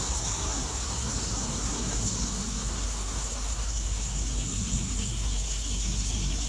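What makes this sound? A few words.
rooster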